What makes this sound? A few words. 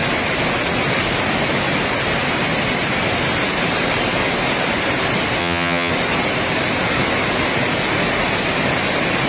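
waterfall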